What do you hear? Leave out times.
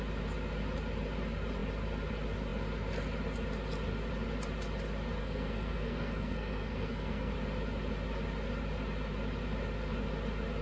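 Laminar flow hood blower running steadily: an even rush of air with a constant low hum. A few faint light clicks come from plastic agar cups being handled.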